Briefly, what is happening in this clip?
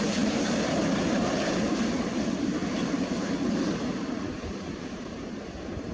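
Airbus A350-900's Rolls-Royce Trent XWB jet engines on final approach with landing gear down, passing low overhead.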